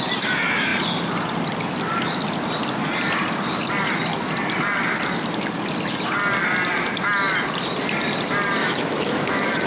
I got the ferry from Falmouth to St Maws in a stiff westerly wind, but on landing and only after a short walk I came across a lovely sheltered valley with a large Rookery in it. A small stream ran down the valley along side a small playground, and in the oak trees above were the young rooks in their nests. Sony M10 built-in mics.